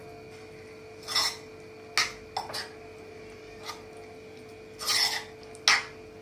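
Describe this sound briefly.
Metal spoon scraping and clinking against a bowl in short, irregular strokes while mixing raw prawns into a corn flour and maida coating, over a faint steady hum.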